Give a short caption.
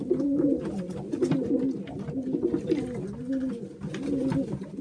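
Several domestic Macclesfield pigeons cooing over one another, a continuous run of overlapping low, rolling coos with faint clicks among them.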